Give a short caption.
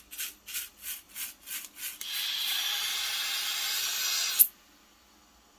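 Air from a balloon escaping through aquarium tubing past a motor-driven LEGO pinch valve.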